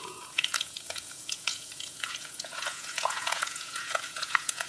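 Dals and chillies frying in hot ghee in a stainless steel kadai, sizzling steadily with scattered sharp crackles, while a silicone spatula stirs them.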